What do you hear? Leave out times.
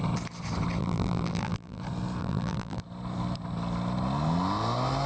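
Ultralight trike's Rotax engine driving its pusher propeller.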